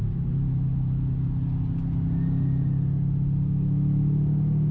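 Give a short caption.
2003 Subaru Impreza WRX STI's turbocharged flat-four boxer engine pulling through the gears, heard from inside the cabin.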